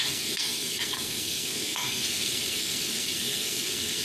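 Butter sizzling steadily as it melts in a hot metal frying pan, with a metal spoon clinking against the pan a few times in the first two seconds as it pushes the butter around.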